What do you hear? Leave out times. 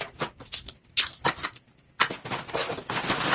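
Plastic shopping bag rustling and crinkling in irregular spurts as it is handled, with scattered light clicks and knocks.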